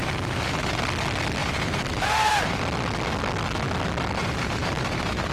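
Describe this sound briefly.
Steady rushing roar of jet blast from a Boeing 747 freighter's engines, even in level throughout.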